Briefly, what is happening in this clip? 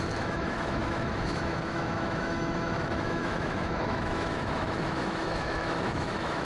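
Electric motor and propeller of a Bixler 2 RC foam plane, heard from its onboard camera in flight: a steady whine whose pitch rises and falls several times with the throttle, over wind rush.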